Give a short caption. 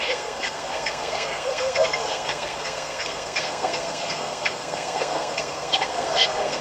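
Birds calling at a waterhole.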